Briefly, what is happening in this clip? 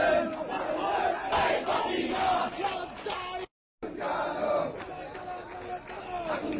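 A crowd of marchers shouting protest slogans together in loud repeated phrases.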